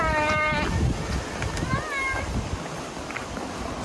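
A child's high-pitched wordless call, held for almost a second, then a shorter call that rises and falls in pitch about two seconds in, over a steady low rumble of wind on the microphone.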